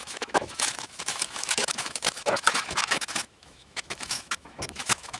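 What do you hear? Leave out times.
Loose screws poured and handled into blue plastic storage bins, a busy run of clinking and rattling of metal on plastic, mixed with the rustle of brown paper bags.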